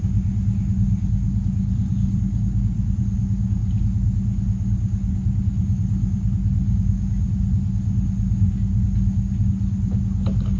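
A motorboat engine running steadily, a low even drone that doesn't change, with a few faint small clicks near the end.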